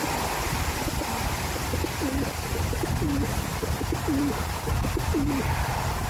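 Pigeon cooing: four or five short coos, each dropping in pitch, starting about one and a half seconds in.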